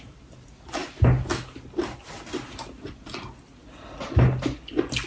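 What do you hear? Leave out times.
Soft eating sounds: chewing and wet smacking as fried fish and rice are eaten by hand.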